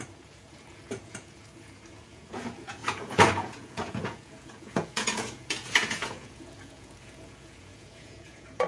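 Cookware clinking and clattering in short bursts, loudest about three and a half seconds in, with a last knock near the end as a glass lid is set onto the pan.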